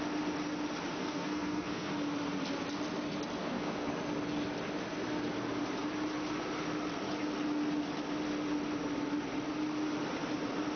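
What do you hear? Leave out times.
Renault 103-54 tractor's diesel engine running steadily as it drives a Keenan Easi-feeder 115 paddle mixer wagon tumbling silage: a constant mechanical drone with a steady hum.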